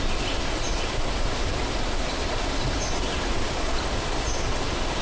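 Forest stream water rushing steadily over a shallow riffle. A faint high bird call repeats every one to two seconds.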